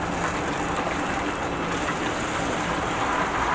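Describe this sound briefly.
Breaded onion rings and jalapeños deep-frying in hot oil in aluminium pans: a steady, dense sizzle with scattered crackles.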